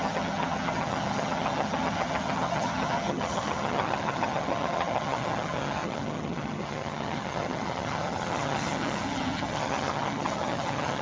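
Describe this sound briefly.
Caterpillar 385C excavator working: its diesel engine runs under load as it digs and swings, with a rumbling clatter throughout.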